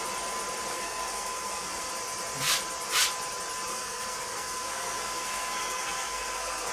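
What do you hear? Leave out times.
Steady background noise with a thin, steady whine, broken by three short sharp clicks.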